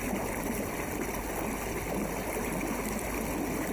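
Water rushing steadily, with small trickling splashes: water running past the bow of a gliding canoe.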